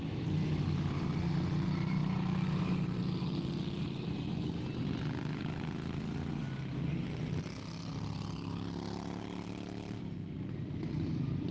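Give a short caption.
Several pro-stock racing lawn tractors running hard, one of them on a 16 hp Briggs & Stratton Vanguard engine, their engines droning together.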